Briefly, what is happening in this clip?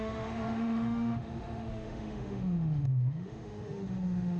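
Race car's engine heard from inside the cockpit at high revs.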